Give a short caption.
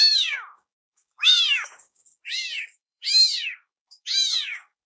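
Rescue kitten meowing loudly over and over, short high calls that sound like "iru".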